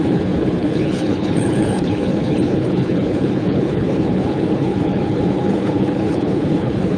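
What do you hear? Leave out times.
Steady cabin noise of an Embraer 190 airliner in its climb, heard at a window seat: the rumble of its two GE CF34-10E turbofans and rushing air, with a faint steady tone above it.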